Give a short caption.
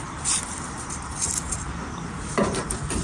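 Plastic trim-removal tool scraping leftover adhesive and paper backing off a truck's fender where a stick-on scoop was removed.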